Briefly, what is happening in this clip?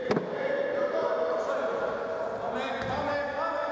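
A basketball bouncing on a hardwood gym floor during play, with players' voices calling out, echoing in a large hall.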